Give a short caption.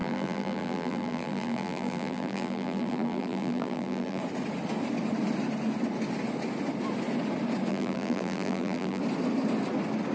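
Narrow-gauge LÁEV forest railway train rolling past, its diesel locomotive hauling a string of passenger carriages, wheels running on the track.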